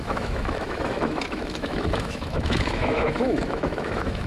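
Mountain bike riding fast over rocky trail: wind buffeting the microphone in a steady low rumble, with many quick clicks and knocks from tyres and bike on loose stones.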